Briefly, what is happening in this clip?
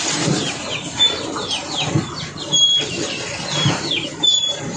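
Small birds chirping over and over.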